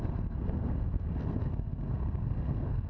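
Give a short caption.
Steady low rumble of wind buffeting the microphone of a camera mounted on a road bicycle in motion, mixed with road noise.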